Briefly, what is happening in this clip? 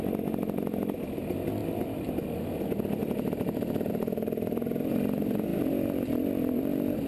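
Dirt bike engine running under load while ridden, its pitch rising and dropping with the throttle and gear changes. The revs climb sharply a few times.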